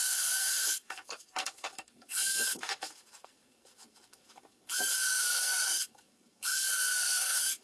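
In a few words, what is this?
power drill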